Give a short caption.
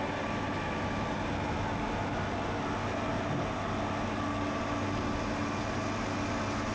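A steady mechanical drone with a constant hum under a broad hiss, like a motor or engine running without a break.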